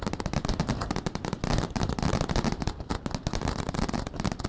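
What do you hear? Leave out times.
Fireworks display: a dense, continuous barrage of shells bursting and crackling.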